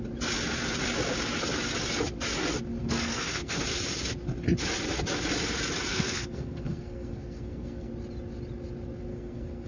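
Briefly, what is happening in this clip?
Sandblast cabinet gun spraying abrasive against rusty steel mower reel parts, stripping the old rust and paint to bare metal.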